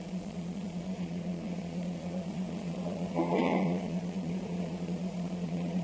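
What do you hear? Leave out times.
Steady low electrical hum over even hiss, the background of an old analogue recording made through a microphone and sound system.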